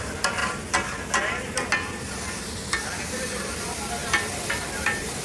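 Steel spatulas clacking and scraping on a large flat iron griddle over a steady sizzle of frying. The sharp clacks come about twice a second at first, thin out in the middle, and pick up again near the end.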